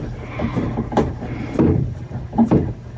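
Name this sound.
screw tightening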